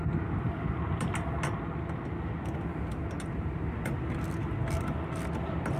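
Scattered metal clicks and clinks of two wrenches working a stainless steel bolt and nut as it is tightened on a steel kayak rack bracket. Underneath is a steady low background rumble.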